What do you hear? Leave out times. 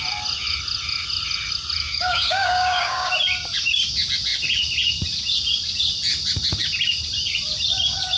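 Forest ambience of frogs and insects calling steadily in fast pulsing trills.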